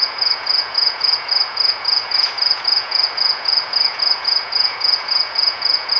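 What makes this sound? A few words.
cricket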